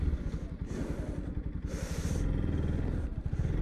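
Motorcycle engine running with a steady, rapid low pulsing, and a brief hiss about two seconds in.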